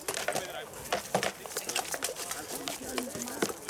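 Rattan swords striking shields and plate armour in quick, irregular blows during armoured combat, with spectators talking in the background.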